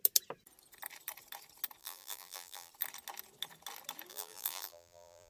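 Salad being tossed with plastic salad servers in a bowl: rapid rustling of dressed lettuce leaves and clicking of the servers, starting about half a second in after a few sharp clicks and stopping abruptly about four and a half seconds in.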